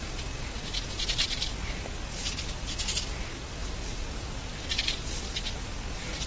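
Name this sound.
paintbrush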